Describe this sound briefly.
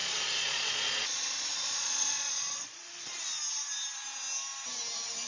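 Electric angle grinder grinding the edge of a steel bracket plate held in a bench vise, running continuously with its motor pitch wavering as the disc is pressed into the metal.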